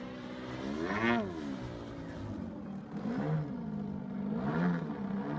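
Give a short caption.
Radio-controlled model airplane's motor and propeller buzzing as the plane manoeuvres.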